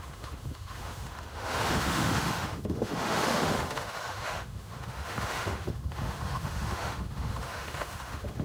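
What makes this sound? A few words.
skis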